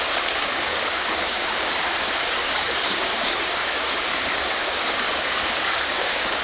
中路坑溪, Puli Township - sound of water streams
The sound of water streams, Birds singing
Nantou County, Taiwan, 26 August 2015, 16:13